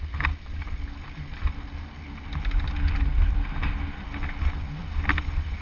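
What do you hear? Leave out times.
Mountain bike riding fast down a rocky dirt trail: wind buffeting the microphone as a deep rumble, with frequent clicks and knocks from the bike and tyres over stones.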